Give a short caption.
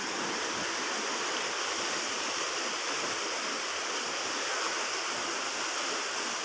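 River water rushing steadily over rocks and through rapids.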